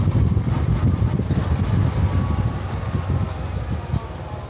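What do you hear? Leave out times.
Honda Cub 125's single-cylinder engine running while riding, heard from on the rider.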